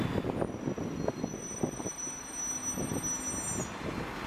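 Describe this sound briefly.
A bus, train or tram running past.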